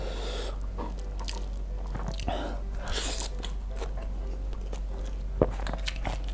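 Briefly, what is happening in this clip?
Close-miked eating.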